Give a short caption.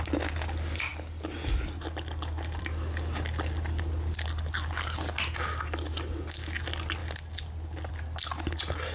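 Close-miked chewing and wet mouth smacking of garri fufu and slimy ogbono soup eaten by hand, with fingers sucked into the mouth; many sharp crackling clicks go on throughout over a steady low hum.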